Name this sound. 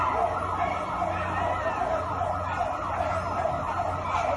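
siren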